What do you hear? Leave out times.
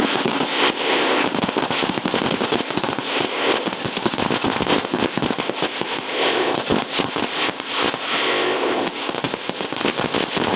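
Aerial fireworks.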